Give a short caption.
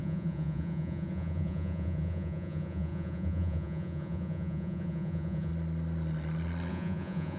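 McLaren P1 GTR's twin-turbo V8 idling steadily, an even low drone with only small wavers in pitch.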